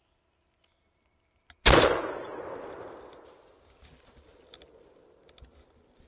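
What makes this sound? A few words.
shotgun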